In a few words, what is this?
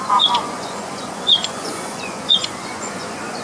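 bluethroat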